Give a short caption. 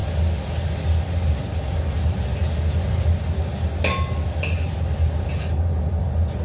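Metal spatula clinking and scraping against a wok while pieces of tofu are turned in hot oil, in scattered sharp strikes, over a steady low hum.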